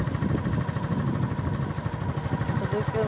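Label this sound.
engine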